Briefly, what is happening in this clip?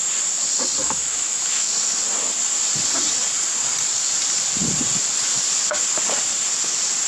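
Steady high-pitched insect chirring.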